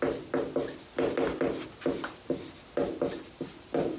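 Dry-erase marker writing letters on a whiteboard: a quick, irregular run of short strokes, about three to four a second.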